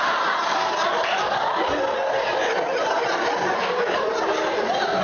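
Audience laughing and chattering, many voices overlapping with chuckles.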